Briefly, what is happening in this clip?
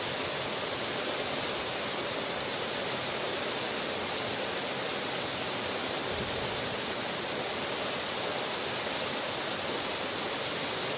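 Small waterfall pouring over a stone ledge into a pool: a steady, even rush and splash of falling water.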